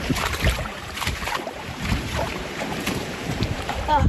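Shallow river water splashing and sloshing irregularly as someone wades through it over a rocky bed, with wind rumbling on the microphone.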